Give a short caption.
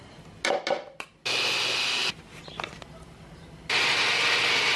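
Handheld immersion blender running in a plastic cup.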